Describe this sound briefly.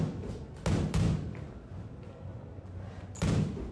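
Boxing gloves punching a freestanding heavy bag in a jab, jab, cross combination.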